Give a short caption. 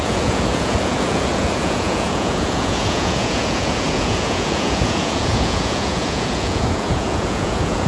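Rapids of the Merced River rushing over boulders.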